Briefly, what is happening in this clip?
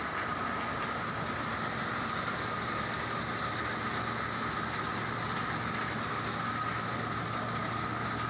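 Tractor-driven grain thresher running steadily off the tractor's PTO shaft: the tractor engine and the thresher's spinning drum and fans make a constant drone with a steady high whine.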